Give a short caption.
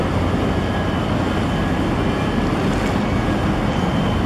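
Steady low engine rumble mixed with wind and water noise as a large container ship slides past on its way out of port.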